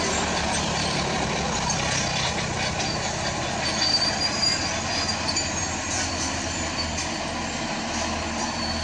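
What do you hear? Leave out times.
Shantui SD16F crawler dozer's diesel engine running steadily under load as it pushes rubble, with clanking and intermittent high-pitched squeals from its steel track undercarriage.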